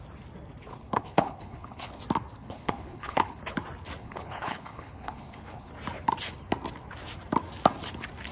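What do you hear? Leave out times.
Handball rally on a concrete court: a rubber handball is slapped by hand and smacks off the wall and court floor in a string of sharp, irregular smacks, with sneaker footsteps scuffing between them.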